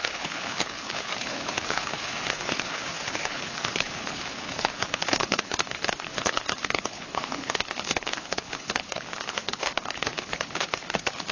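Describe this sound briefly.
Steady rain, with a dense patter of sharp drop hits, some of them loud.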